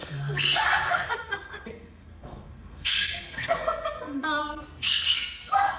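Two young women shrieking and laughing in repeated short, high-pitched bursts.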